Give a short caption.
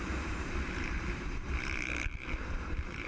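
2013 Honda CRF450R's single-cylinder four-stroke engine racing, revving up and easing off over and over as the throttle is opened and shut, heard from an onboard camera with wind rumbling on the microphone.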